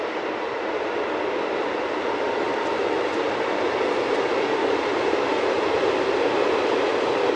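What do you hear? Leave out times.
Freight train hauled by an electric locomotive passing over a concrete railway viaduct.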